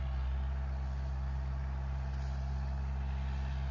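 A farm machine's engine running steadily, a low, even hum.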